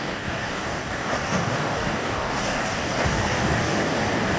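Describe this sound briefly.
Small surf breaking and washing up on a sandy beach, a steady rushing, with wind gusting on the microphone a couple of times.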